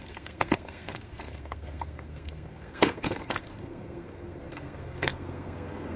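Handling noise as a camera is moved and aimed down at a table: a scatter of small clicks and knocks, with the loudest cluster about three seconds in and one more knock near the end.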